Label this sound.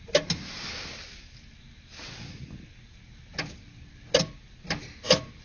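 car starter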